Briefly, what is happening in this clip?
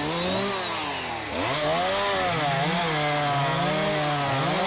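Two-stroke chainsaw cutting through the limbs of a felled tree, its engine revving up under the throttle and dropping back between cuts over and over.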